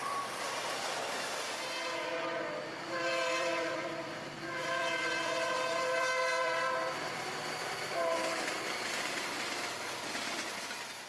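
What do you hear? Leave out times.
Diesel freight locomotive air horns sounding several blasts, each a chord of several notes at once.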